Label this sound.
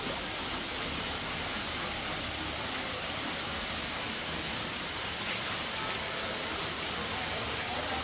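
fountain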